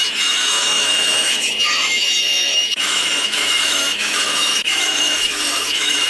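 Table saw running with a steady high whine, its blade cutting a row of facets around a wooden disc in repeated short passes.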